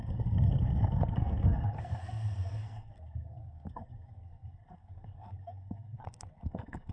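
Underwater scuba breathing: a hiss of breath through the regulator about two seconds in, over a low rumble of moving water. Scattered clicks and knocks follow from gloved hands and gear against the rocky riverbed.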